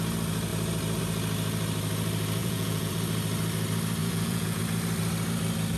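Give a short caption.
Kawasaki Ninja ZX-6R 600cc four-cylinder engine idling steadily.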